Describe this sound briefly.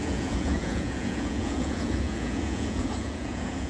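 Freight train's hopper wagons rolling past, steel wheels running over the rails in a steady heavy rumble with a thin, faint wheel squeal.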